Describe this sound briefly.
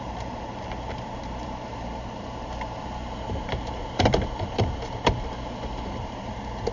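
Scattered plastic clicks and knocks from wiring-harness connectors being handled and plugged in and a car stereo head unit being fitted into the dash.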